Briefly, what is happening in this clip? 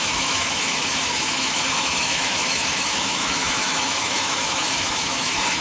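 Large sawmill band saw running and ripping lengthwise through a big log, a steady dense hiss of the blade in the wood.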